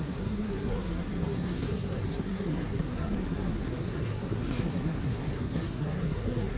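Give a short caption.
Steady low rumble of an engine running, with faint voices in the background.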